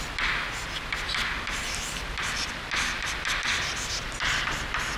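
Chalk writing on a chalkboard: faint, irregular taps and scratchy strokes as letters are chalked in.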